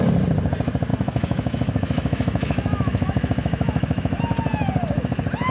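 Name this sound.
ATV engine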